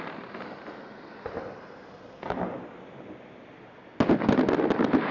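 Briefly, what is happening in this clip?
Fireworks.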